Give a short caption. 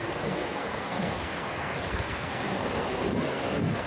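Steady hiss of surf washing on a beach.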